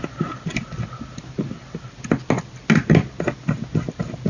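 Small sharp ticks and clicks of a hex driver turning small bolts into a carbon-fibre drone frame, with a few louder clicks between about two and three seconds in.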